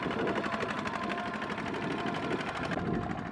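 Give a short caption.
Two-wheel walking tractor's single-cylinder diesel engine chugging steadily under load as it drags a loaded trailer through deep mud, with a few louder surges.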